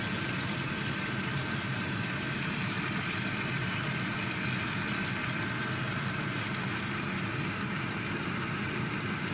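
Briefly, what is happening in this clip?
Shrimp, garlic and chilli sizzling in oil in a frying pan, with a steady low hum underneath.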